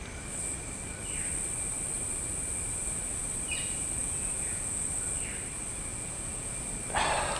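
Insect chorus: a steady high-pitched drone that swells in about half a second in and holds, with a few faint chirps. A brief splash of water near the end.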